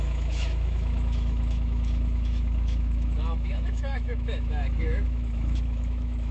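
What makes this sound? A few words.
tractor engine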